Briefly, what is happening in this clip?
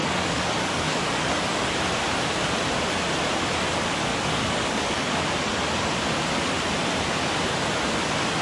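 Small waterfall pouring into a plunge pool: a steady rush of falling water that stays even throughout.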